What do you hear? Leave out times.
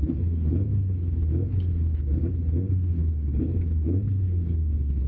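Opel Kadett GT/E rally car's four-cylinder engine heard from inside the cabin, running at low revs as the car creeps forward.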